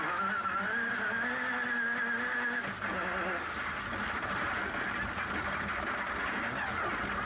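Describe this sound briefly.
Turbocharged off-road racing buggy engine, heard from inside the cockpit, revving up and down over and over as the car accelerates and lifts through corners on a dirt track. It is running on wastegate spring pressure only, well down on its boost-controlled power.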